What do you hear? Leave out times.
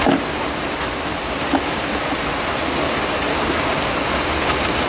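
Steady hiss of rain falling, with a few sharp clinks of something being handled.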